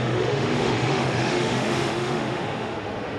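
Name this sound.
race car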